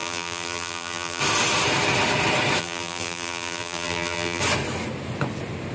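Ice-shaving machine shaving a block of ice into a bowl: a steady, loud, rasping hiss that stops about four and a half seconds in, followed by a single short click.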